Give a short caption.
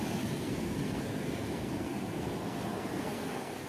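Ocean surf.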